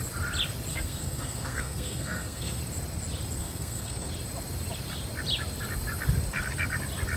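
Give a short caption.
A small flock of ducks quacking in short, repeated calls.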